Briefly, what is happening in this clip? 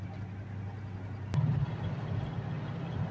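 Car driving on a highway, heard from inside the cabin: steady engine hum and road noise. The sound jumps abruptly in level several times, as separate clips are cut together.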